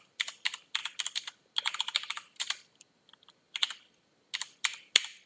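Typing on a computer keyboard: quick runs of key clicks with short pauses between them.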